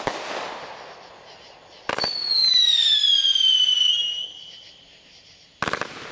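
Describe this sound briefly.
Legend Fireworks 'Bad Ass' 500-gram consumer cake firing.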